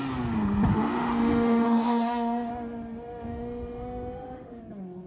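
Race car's engine passing close by on a bend: the engine note drops about half a second in, then holds steady under power, loudest around one and a half seconds in as the car goes past, and fades as it drives away, with another drop in pitch near the end.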